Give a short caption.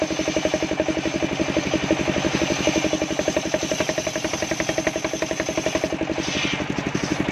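Homemade engine-driven circular saw bench running steadily while ripping coconut wood.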